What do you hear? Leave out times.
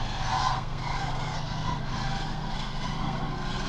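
A huge flock of Eurasian cranes calling, a dense unbroken chorus of many overlapping calls.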